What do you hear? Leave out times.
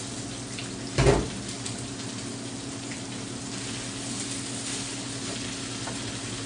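Fried rice stir-frying in a nonstick pan: a steady low sizzle.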